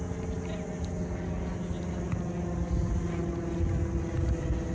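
A steady low rumble with a constant droning motor hum.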